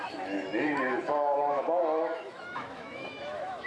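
Several people's voices shouting and calling out at a football game, with one drawn-out shout in the middle.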